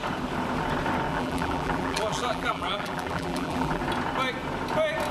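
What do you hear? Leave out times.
Sheet-metal bending rolls running steadily with a machine hum as a half of aluminium scaffold tube about 2 mm thick is flattened between the rollers, with several sharp metallic knocks along the way.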